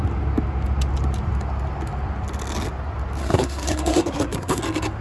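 Scraping and rustling of hands pressing a Velcro strip onto rough tree bark and handling a thin plastic jar against the trunk, loudest from about three and a half seconds in, over a steady low rumble.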